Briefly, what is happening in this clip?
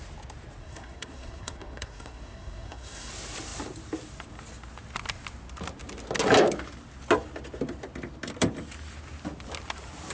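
Handling noises around a car's engine bay.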